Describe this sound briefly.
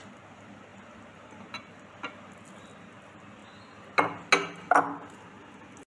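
Metal serving spoon clinking against a glass bowl and a cooking pot while rice is scooped and served. A few light ticks come early on.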